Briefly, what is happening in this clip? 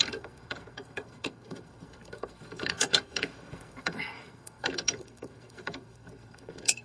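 Irregular small metallic clicks and clinks of bolts being fitted and threaded by hand into a rear sway bar mounting bracket under a car.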